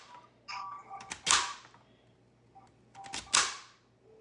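Chef's knife chopping through a peeled yam and striking a plastic cutting board: three sharp chops, about a second and a half to two seconds apart.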